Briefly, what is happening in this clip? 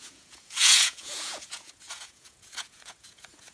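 Paper CD booklet and plastic jewel case being handled: pages flipped and rustled, with scattered clicks of the plastic case. There are short rustling swishes throughout.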